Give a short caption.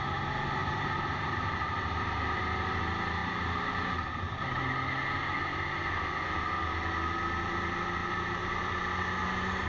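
A Porsche 935's turbocharged flat-six engine heard from inside the cockpit, pulling away at low speed with a lumpy, pulsing beat. Its pitch rises and falls several times as the throttle is fed in.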